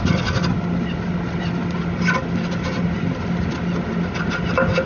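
Paper towels rubbing and scraping over the greasy inside of a Weber Genesis II gas grill's firebox, with a few light scuffs and taps, the sharpest near the end, over a steady low hum.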